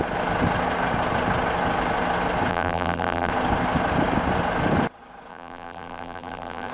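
Steady machinery noise, like an engine running, that cuts off suddenly about two-thirds of the way through. A much quieter sound then fades back up.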